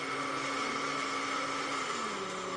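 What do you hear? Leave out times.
Electric countertop blender running on speed one, blending a thick mango shake in its glass jar.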